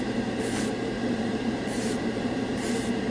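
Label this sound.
airbrush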